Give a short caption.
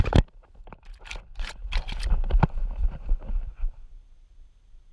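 A dog's paws crunching and scraping through dry leaf litter and twigs, with sharp knocks from the camera mounted on it and a low rumble of the camera jostling.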